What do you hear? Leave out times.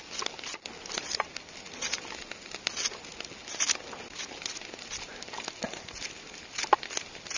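Knife slicing a cucumber held in the hand: an irregular run of faint, crisp cuts, with the rounds dropping into a metal bowl.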